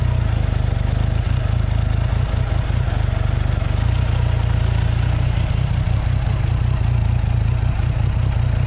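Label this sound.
motorcycle engine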